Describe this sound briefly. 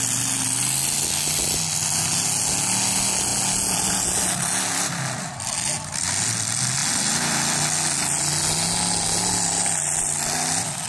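Engines of several full-size demolition derby cars revving hard, their pitch rising and falling again and again as the cars race and ram each other, with a few short bangs.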